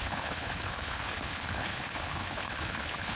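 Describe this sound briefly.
Steady light rain falling on leaves and ground, a fine haze of many small drop ticks.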